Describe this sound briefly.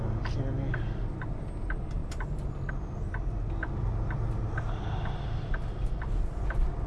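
Semi-truck cab interior.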